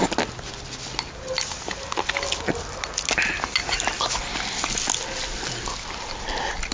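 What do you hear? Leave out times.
Close-miked eating sounds from spoonfuls of vanilla ice cream and root beer float: irregular wet mouth clicks and smacks as the ice cream is eaten.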